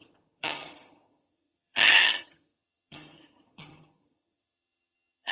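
A man's heavy breaths and sighs: about five short exhalations, the loudest about two seconds in, from the effort of turning a tight screw.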